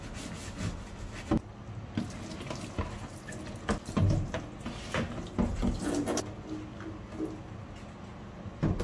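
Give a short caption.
Kitchen tap running into a stainless steel sink as a plastic dish drying rack is rinsed under it, with scattered knocks and clatters of plastic against the sink.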